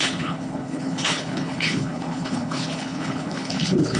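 Handling noise of a 20V lithium-ion tool battery pack and its plastic charger: a few brief scrapes and clicks as the battery is slid off the charger, with a louder bump near the end.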